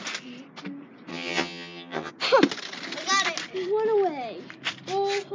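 A child's voice making several drawn-out, wordless calls that rise and fall in pitch, one swooping up high about halfway through, with a few light knocks and clicks in between.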